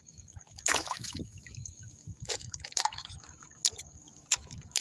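Shallow water lapping and dripping among shoreline rocks, with small irregular splashes and drips roughly once or twice a second.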